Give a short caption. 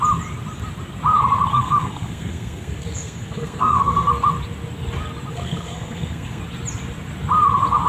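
Zebra doves calling.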